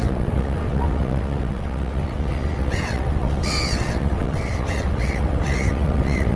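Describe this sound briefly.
Gulls calling: scattered calls.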